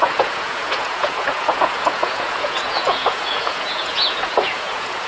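Domestic hens clucking faintly, short scattered clucks, with a few higher bird chirps around the middle.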